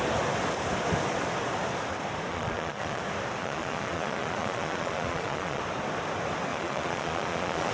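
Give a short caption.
Sea surf breaking and washing over rocks: a continuous rushing that swells and eases.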